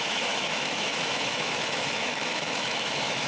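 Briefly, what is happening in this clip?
Wolff 6405 Familie Juweel compound of firework fountains burning.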